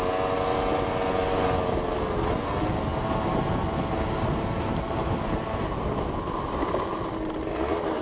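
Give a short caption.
50cc two-stroke dirt bike engine revving up and down repeatedly while riding, pitch climbing and dropping with each throttle change.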